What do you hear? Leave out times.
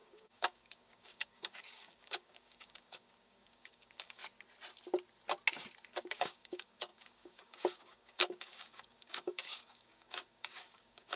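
Thick slime being pressed, poked and squished by hand in a pot, giving irregular sharp pops and clicks.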